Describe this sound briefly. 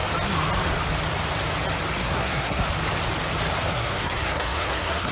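Shallow river water flowing over rocks and riffles, a steady rushing hiss.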